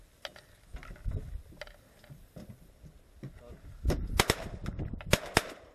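Shotguns firing a rapid volley of about eight shots. The shots come from two hunters, start about three and a half seconds in and are spread over about two and a half seconds.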